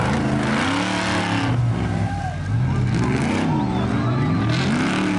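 Eight-cylinder engines of off-road 4x4 race jeeps revving hard under load in deep mud, the pitch rising and falling again and again.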